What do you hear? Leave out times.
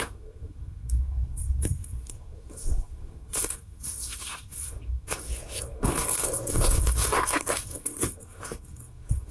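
Clear plastic wrapping on a parcel crinkling and tearing as hands pull at it.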